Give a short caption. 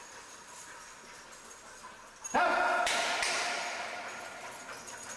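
A sniffer dog barking and whining.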